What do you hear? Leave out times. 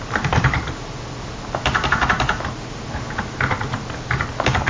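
Typing on a Razer Ornata Chroma mecha-membrane keyboard: a steady run of quick key clicks, with a couple of short pauses.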